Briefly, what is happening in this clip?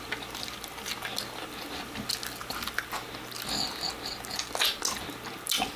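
A person chewing and biting food close to the microphone: open-mouthed eating with many short, sharp crackles scattered throughout.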